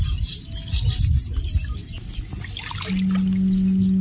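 Shallow rice-paddy water trickling and splashing as hands work in it. A little past halfway, a steady low hum starts and holds for nearly two seconds, the loudest sound here.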